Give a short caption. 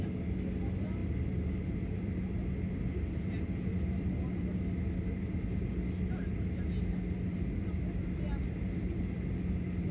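Airliner cabin noise while taxiing: a steady engine drone with a constant low hum and a faint high whine over a low rumble, holding the same level throughout.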